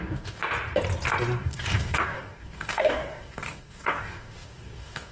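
A series of irregular light knocks and clicks, about two a second, some with a short ring after them.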